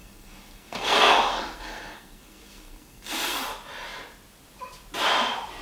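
A man's forceful, effortful breaths during dumbbell curls and tricep kickbacks: three hard exhales, about two seconds apart.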